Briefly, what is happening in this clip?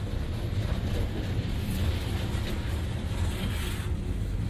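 CSX freight train's open-top hopper cars rolling past close at rail level: a steady, loud low rumble of steel wheels on the rail, with a few clanks mixed in.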